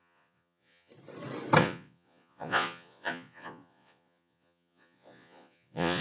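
Pieces of scrap plywood knocking and clattering as they are handled and set down on a wooden work surface, with a few sharp clicks. About two-thirds of the way in, a steady loud noise starts abruptly and carries on.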